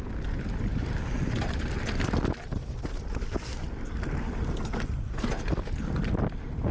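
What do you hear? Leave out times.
Downhill mountain bike rattling over a bumpy dirt trail at speed: tyres on dirt with frequent clicks and knocks from the chain and frame over bumps, under heavy wind rumble on the microphone.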